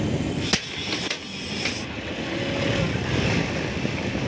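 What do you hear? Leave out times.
Escorts Rajdoot two-stroke motorcycle running on the move, under heavy wind noise on the microphone.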